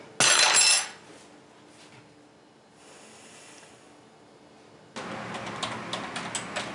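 A loud, ringing clatter of kitchenware, metal and glass, lasting under a second near the start. About five seconds in, quick typing on a computer keyboard begins.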